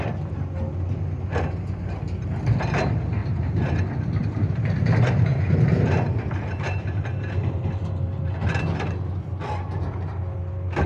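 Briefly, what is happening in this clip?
Komatsu hydraulic excavator's diesel engine running with a steady low drone, with irregular metallic clanks and knocks as it digs soil and swings to load a dump truck.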